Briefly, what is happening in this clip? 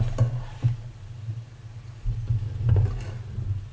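Cooking utensils scraping and knocking against a non-stick frying pan as fried prawn shells are scooped out.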